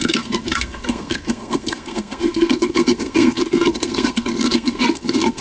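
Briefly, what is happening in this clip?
A fist pushing around inside a hollowed-out honeydew melon, squishing the thick flesh left on its walls: a continuous wet squelching, full of quick small pops and crackles.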